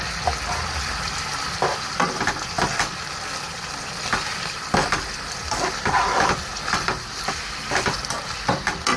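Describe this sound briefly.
Swordfish chunks sizzling in oil in a non-stick frying pan, with metal tongs clicking against the pan many times as the pieces are turned.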